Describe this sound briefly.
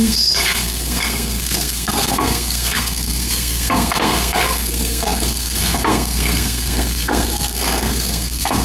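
Garlic fried rice being stirred and tossed in a nonstick wok with a plastic rice paddle and a spatula: irregular scrapes and taps of the utensils against the pan over a faint steady sizzle.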